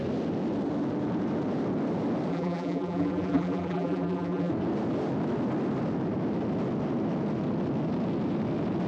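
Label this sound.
motorcycle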